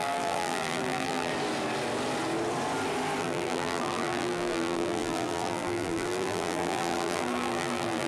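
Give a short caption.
Sprint car engine running hard on a dirt oval, its pitch rising and falling over and over as the car laps.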